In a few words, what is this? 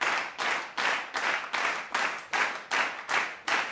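applause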